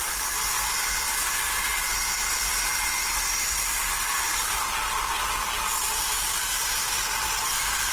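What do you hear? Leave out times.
Small bench belt sander running, its abrasive belt grinding the edge of a brass plate held against it: a steady hiss.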